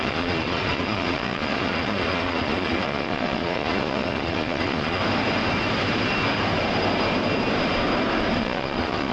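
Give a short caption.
Boeing 747-400F jet engines running steadily: a loud, even jet rush with a few thin high tones held throughout, no rise or fall.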